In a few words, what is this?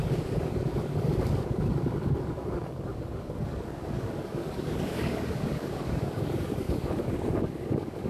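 motorcycle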